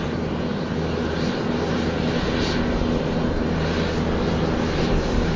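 Airplane engine noise: a steady rumble with a low hum under it, slowly growing louder.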